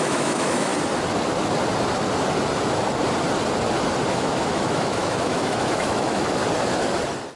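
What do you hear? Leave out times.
Fast mountain stream water rushing over rocks in a steady rush.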